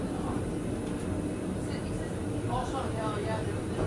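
Blackpool Centenary-class tram running slowly, a steady low rumble of its motors and wheels on the rails heard from inside the cab. Voices come over it about three seconds in.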